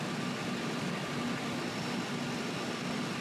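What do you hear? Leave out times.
Steady hum of ground support equipment running beside an Airbus A380 during a landing-gear retraction test on jacks.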